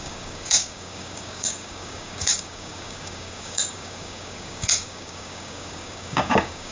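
Rike Knife Knight flipper folding knife being flipped open and shut by hand: six sharp metallic clicks about a second apart as the blade snaps into place. Near the end, a short clatter as the knife is set down on a wooden table.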